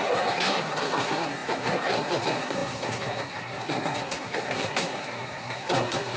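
Ride-on miniature train running along its track, the open passenger car rattling with a run of sharp clacks and knocks from the wheels and car; two louder knocks come about half a second in and near the end.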